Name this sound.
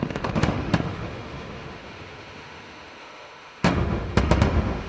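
fireworks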